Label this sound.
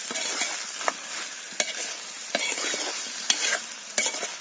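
frying pan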